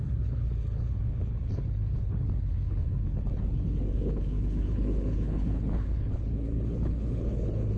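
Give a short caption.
Motorcycle engine running at road speed, its pitch drifting up and down with the throttle, under a steady heavy wind rumble on the microphone.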